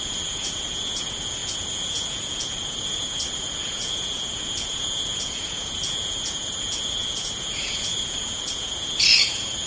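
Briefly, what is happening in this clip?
Rainforest ambience.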